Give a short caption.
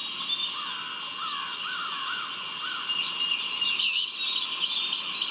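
Dawn chorus of wild songbirds: many overlapping chirps and short songs over a steady high-pitched drone, with a few brief clicks.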